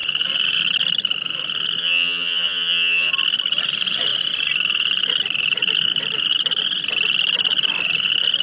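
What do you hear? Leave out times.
A chorus of many frogs calling together.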